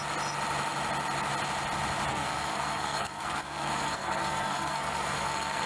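Redhen diesel railcar's engine idling steadily, with a constant high whine above the engine note.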